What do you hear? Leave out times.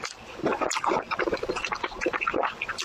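Close-miked eating sounds: a quick run of wet chewing, lip smacks and sucking clicks.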